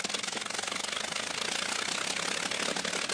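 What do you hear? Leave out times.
Rolls-Royce Griffon V-12 of a Fairey Firefly starting.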